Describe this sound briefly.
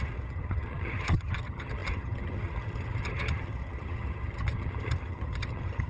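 Mountain bike descending a dirt trail at speed, heard from a helmet-mounted camera: heavy wind buffeting on the microphone over the rolling noise of tyres on dirt, with frequent sharp rattles and knocks from the bike over the rough ground.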